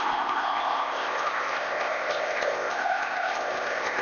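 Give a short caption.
Crowd applauding and cheering steadily, with voices calling out among the clapping, greeting the first payload being pushed out of the ship.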